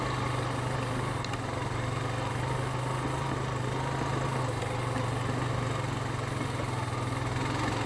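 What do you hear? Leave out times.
ATV engine running steadily at low trail speed. A few light clicks are heard over it.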